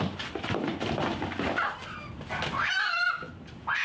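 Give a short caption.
Silver Spangled Hamburg hen scuffling and rustling inside a cardboard box as she is grabbed by hand.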